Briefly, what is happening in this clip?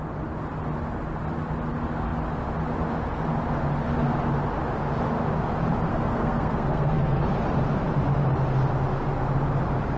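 Steady rumble of road traffic on the bridge overhead.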